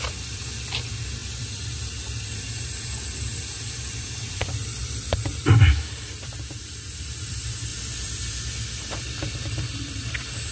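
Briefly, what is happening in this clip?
Steady hiss of water running through the reopened bathroom supply plumbing.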